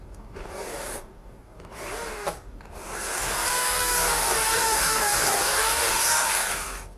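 Makita top-handle battery chainsaw cutting into a persimmon limb. Two short bursts come first, then a steady cut of about four seconds. The electric motor's whine rises as it starts, wavers slightly as the chain bites, and stops sharply.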